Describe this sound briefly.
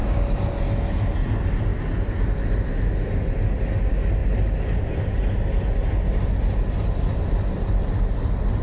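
Twin Alco WDM-3A diesel locomotives, each with a 16-cylinder ALCO 251 engine, idling at standstill with a loud, steady low rumble.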